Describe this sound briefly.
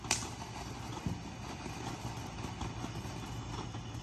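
Ground fountain firework spraying sparks: a hiss that builds.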